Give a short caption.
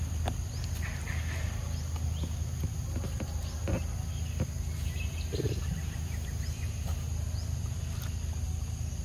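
Outdoor ambience in undergrowth: a steady low rumble, with scattered short clicks and small high chirps over a steady high hiss.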